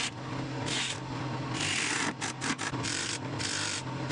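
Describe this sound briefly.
Wood lathe running with a steady motor hum while a turning tool cuts the outside of a spinning, hard, dry cherry bowl blank. The hissing cutting noise comes and goes in repeated passes of the tool.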